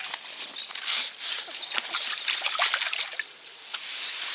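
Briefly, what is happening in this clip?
Common carp splashing and slapping its tail in shallow river water as it is released.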